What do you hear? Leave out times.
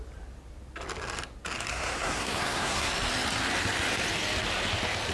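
HO-scale model train running on the layout's track.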